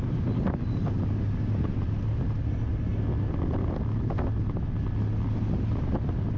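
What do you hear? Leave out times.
A car driving steadily along a town road: a constant low engine and road hum that does not change through the stretch, with a few faint ticks.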